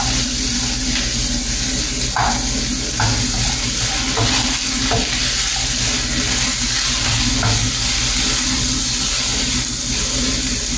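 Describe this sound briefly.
Sliced mushrooms and onion sizzling steadily in oil in a frying pan.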